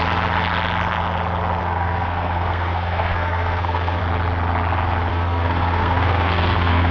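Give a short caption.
Robinson R22 Beta II helicopter hovering low.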